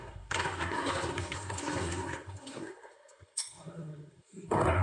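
Soaked chickpeas tipped from a glass bowl into an empty metal pressure cooker, sliding and rattling into the pot in one long rush, then two shorter pours near the end.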